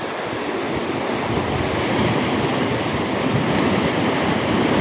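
Sea surf: a steady wash of waves breaking, which swells a little in the middle.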